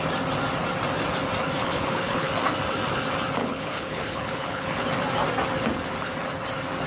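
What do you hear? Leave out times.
Rock crusher running.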